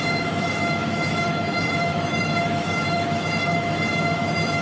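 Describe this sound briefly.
Steady mechanical whine from a large metalworking lathe's drive running, one fixed pitch with even overtones over a rushing noise.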